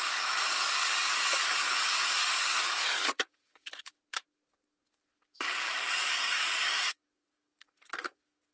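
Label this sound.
gas torch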